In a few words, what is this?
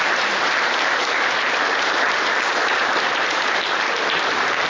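applause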